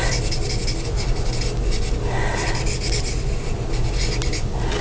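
Stampin' Blends alcohol marker tip rubbing over cardstock in many short, repeated strokes, a soft scratchy sound.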